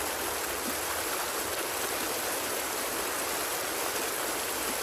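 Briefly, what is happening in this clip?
Water of a stream running steadily, an even, unbroken sound of flowing water.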